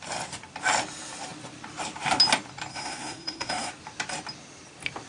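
Steel gears and shafts of an opened motorcycle gearbox turned and rocked by hand with first gear selected. Metal-on-metal scraping comes in irregular bursts, with a few sharp clicks, easing off near the end.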